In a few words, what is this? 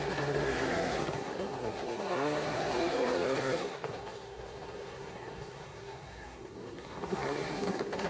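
scooter engine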